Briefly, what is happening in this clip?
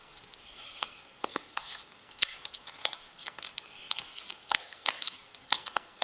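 Thin plastic film crinkling and crackling in dense, irregular bursts as it is handled and peeled off a plastic tub.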